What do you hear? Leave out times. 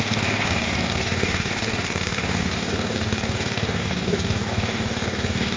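Small engine of an old David Bradley walk-behind tractor running steadily as the tractor is driven along.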